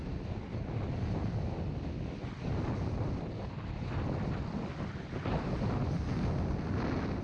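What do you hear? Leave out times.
Wind buffeting an action camera's microphone during a fast ski run.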